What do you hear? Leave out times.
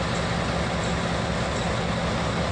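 Class 202 (ex-DR V 100) diesel-hydraulic locomotive running at a standstill, a steady, dense engine sound.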